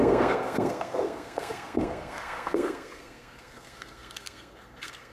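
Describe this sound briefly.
Footsteps and scattered knocks and bumps on a wooden stage floor as a set is changed in the dark.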